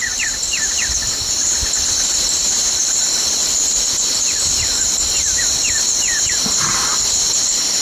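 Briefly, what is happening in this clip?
Bush ambience.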